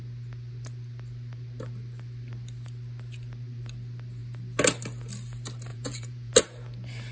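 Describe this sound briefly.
iPod shuffle players handled and set down on a desk: a few scattered sharp clicks and taps.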